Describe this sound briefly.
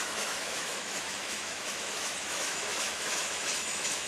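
Covered hopper cars of a Norfolk Southern freight train rolling steadily past: steel wheels on rail, with rhythmic clickety-clack over the rail joints.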